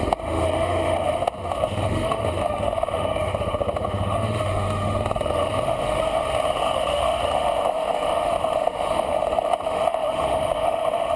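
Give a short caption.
Off-road vehicle engine running and rising and falling in speed as it crawls over rock, heard close from a camera mounted on the vehicle.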